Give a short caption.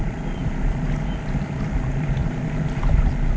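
Small waves lapping against the rocks of a lakeshore, with gusty wind rumbling on the microphone and a few faint ticks.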